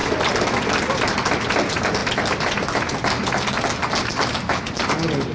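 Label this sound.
applause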